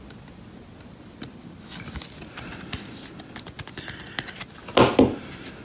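Clear plastic card sleeve rustling and lightly clicking as a trading card is slid into it, then two sharp knocks about five seconds in.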